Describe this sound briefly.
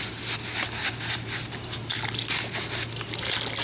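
A long-handled digging tool chopping and scraping into wet clay soil in irregular strikes, with wet mud squelching and water sloshing and trickling.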